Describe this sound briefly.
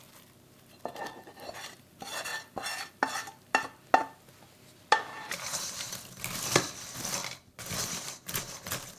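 Wooden spatula stirring hot caramel in a ceramic frying pan.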